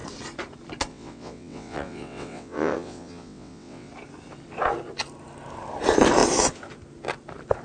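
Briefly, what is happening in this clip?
Close-up eating sounds: chewing and slurping hot blood-sausage and tripe soup from a wooden spoon, many short wet clicks with now and then a brief louder slurp.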